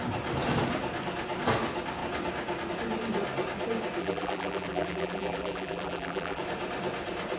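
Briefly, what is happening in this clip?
Cowboy 7461-37 long-arm cylinder-bed walking-foot lockstitch machine sewing a heavy fabric tube.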